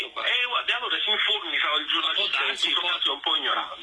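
Only speech: men talking in Italian over a telephone line in a radio interview, with the thin sound of a phone call.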